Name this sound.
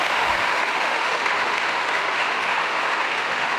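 audience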